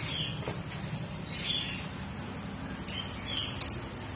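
Small birds chirping in short, scattered calls, several times, over a low steady hum.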